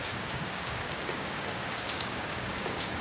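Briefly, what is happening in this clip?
Steady rain falling: an even hiss with many separate drop hits through it.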